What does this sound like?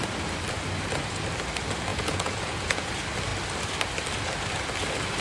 Soundscapes > Nature
Light Rain turning into Rainstorm
It startet to rain and i began to record it from my balcony. The rain turned into a full Rainstorm with hail and thunder
weather, thunder, storm, wind, nature, field-recording, lightning, hail, thunderstorm, rain